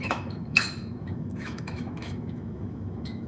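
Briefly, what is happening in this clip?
Small glass and metal beads clicking and clinking as they are handled on a bead mat: a handful of light, scattered clicks.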